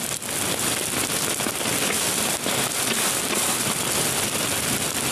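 Flames burning around 275-gallon plastic totes: a steady hiss with scattered sharp crackles and pops.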